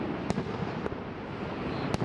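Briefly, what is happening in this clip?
Fireworks display: shells bursting and crackling in a rapid, continuous run of sharp bangs and pops over a dense, steady background rumble.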